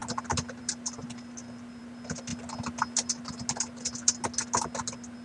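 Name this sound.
keyboard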